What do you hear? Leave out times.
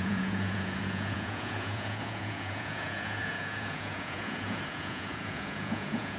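Great Western Railway Class 180 diesel multiple unit pulling out and running past, its diesel engines droning under load.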